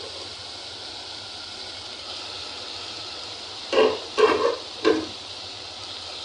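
A pan of fried tomato and onion with freshly added chopped mrenda (jute mallow) greens sizzling with a faint, steady hiss. Three short louder sounds come a little past the middle.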